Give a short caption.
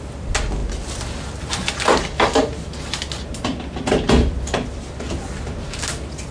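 Power supply cable and plugs being handled and connected to a video converter box.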